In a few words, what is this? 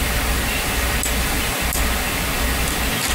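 computer mouse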